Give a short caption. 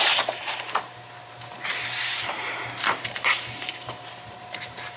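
Paper pages of a coloring book rustling and sliding over a cutting mat as a hand moves and flattens them, in several short bursts.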